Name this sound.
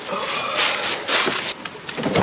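pickup truck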